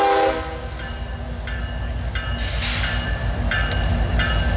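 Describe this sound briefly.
Loaded coal train approaching and passing a grade crossing.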